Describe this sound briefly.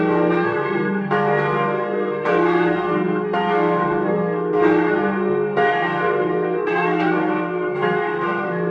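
Church bells swinging in a timber bell frame and ringing together, recorded close up in the tower: frequent overlapping strikes over a steady, sustained hum.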